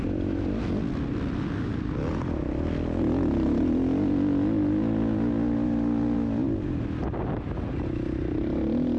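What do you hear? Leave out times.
Husqvarna FC 450's 450cc single-cylinder four-stroke engine running hard, revs rising and falling again and again as the bike is ridden around a motocross track.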